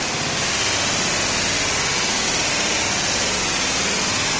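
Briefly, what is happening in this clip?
Steady rain falling: an even hiss with no pitch that holds one level throughout.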